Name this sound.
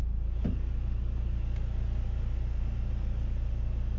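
car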